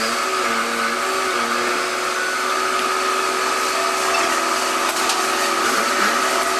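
Forklift running with a steady whining hum from its engine and hydraulics.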